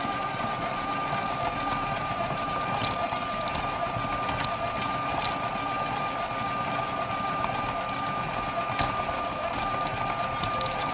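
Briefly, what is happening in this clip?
LEGO Powered Up electric motor running steadily with a constant high whine as it drives a plastic brick conveyor-belt terrain, with scattered light plastic clicks.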